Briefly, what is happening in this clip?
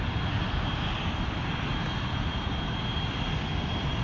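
F/A-18 fighter jets taxiing, their twin jet engines running with a steady rush and a high whine.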